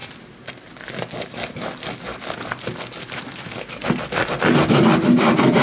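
Knife sawing back and forth through a baguette cheesesteak sandwich, crunching through the crust and the steak filling. The crunching is loudest and densest for a second or so about two-thirds of the way through.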